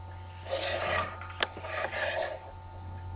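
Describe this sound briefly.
Handling noise from a tobacco pipe being worked in the hands: two short rustling, scuffing bursts with a sharp click between them, over a steady low electrical hum.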